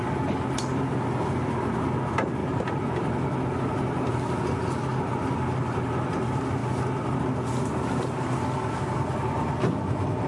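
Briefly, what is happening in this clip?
Outboard motor on a small boat running steadily under way.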